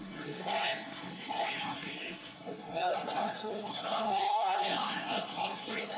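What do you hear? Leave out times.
Men's voices calling and shouting across a football pitch during play, overlapping and without clear words.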